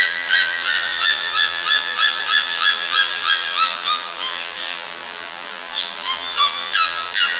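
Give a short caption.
Red-legged seriemas calling.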